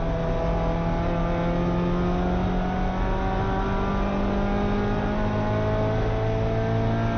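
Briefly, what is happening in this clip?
1994 Mazda Miata's 1.8-litre four-cylinder engine running hard on track.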